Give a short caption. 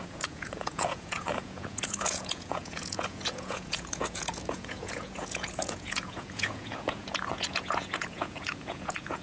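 Close eating sounds: crisp crunching and chewing of raw green vegetable stalks, many sharp bites and chews in an irregular rhythm.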